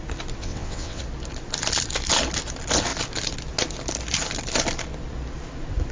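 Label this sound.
card pack wrapper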